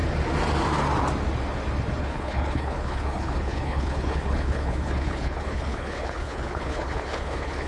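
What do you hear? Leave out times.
Vehicle engines and road traffic: a steady low rumble.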